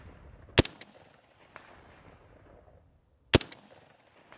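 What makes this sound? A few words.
rifle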